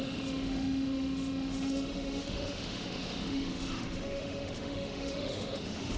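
Kobelco SK200 excavator's diesel engine and hydraulics working under load, heard from the cab with a steady whine, as the bucket of dirt is lifted and dumped into a dump truck. A low thump comes near the end.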